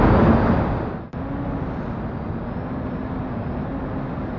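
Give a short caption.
Electric motors and propellers of a FoxTech H-Wing VTOL model plane, heard from a camera mounted on the airframe.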